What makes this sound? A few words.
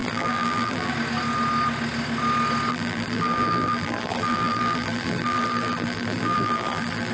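skid steer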